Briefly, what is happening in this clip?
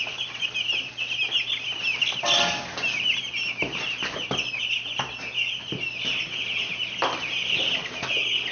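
A brooder full of young white Jumbo Cornish Cross meat chicks peeping continuously, a dense chorus of short high chirps. Scattered knocks.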